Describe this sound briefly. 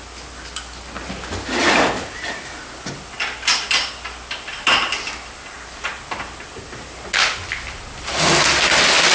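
A few scattered knocks and clicks.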